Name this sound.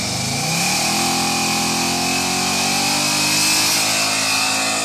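car engine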